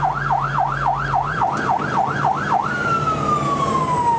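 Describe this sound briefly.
Fire truck's siren heard from inside the cab over the running engine, on a fast yelp.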